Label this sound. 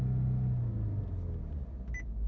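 touchscreen beep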